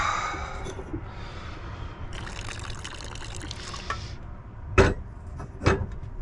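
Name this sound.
liquid pouring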